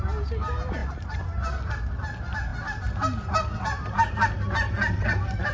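Birds calling in a fast run of short honks, several a second, starting about one and a half seconds in, over a steady low rumble.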